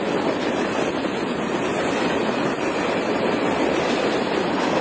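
Freight train tank cars rolling past close by: a steady rumble of steel wheels on the rails.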